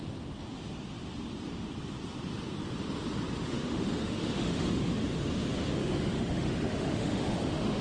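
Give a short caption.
Ocean surf breaking and washing up the sand, its rush swelling and easing with each wave.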